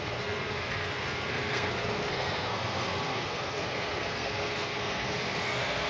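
Steady street noise from a police foot march and its convoy, with vehicle engines running slowly and a faint constant hum through it.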